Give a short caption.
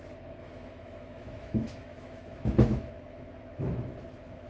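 Leather and suede winter boots being handled and set down on a table: a few short dull thumps.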